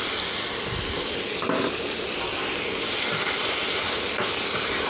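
Chopped onion sizzling steadily in hot oil in a steel wok, freshly added and being stirred. A steel ladle clinks sharply against the pan twice.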